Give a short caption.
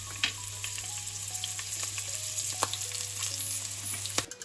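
Slivered ginger, garlic and slit green chillies sizzling in hot oil in a small frying pan, with a few clicks of a wooden spatula.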